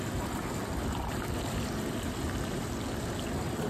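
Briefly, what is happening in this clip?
Hot oil sizzling and bubbling on a large flat tawa as wet raw mutton brains are tipped in from a perforated steel bowl and fry, over a steady low rumble of background noise.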